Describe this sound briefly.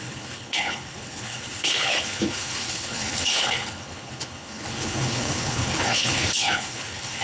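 Metal ladle scraping and knocking against a wok as goose feet and sea cucumber are stir-fried over a steady sizzle.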